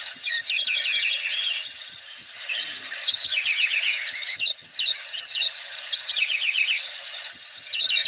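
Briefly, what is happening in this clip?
Tropical rain forest chorus: a steady high insect drone.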